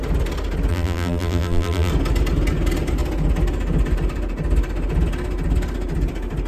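Petrol engine of a David Brown RAF aircraft tug tractor running steadily at idle.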